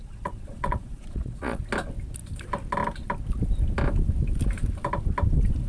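Irregular knocks and clicks of a fish and longline being handled against the floorboards of a small wooden boat, over a steady low rumble.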